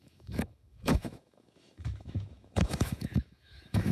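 Knocks and thumps from a handheld phone being moved and bumped, with low rumbling handling noise between them; the loudest knock comes about a second in, and a quick cluster of knocks follows near the end.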